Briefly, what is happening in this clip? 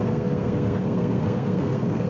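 Yamaha R7's parallel-twin engine through a Toce full-system exhaust, accelerating hard.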